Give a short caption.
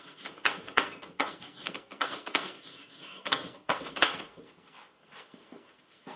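Chalk writing on a blackboard.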